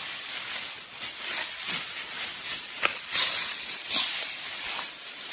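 Tall grass and reeds swishing and crackling as people push through on foot, a few sharper rustles standing out over a steady high hiss.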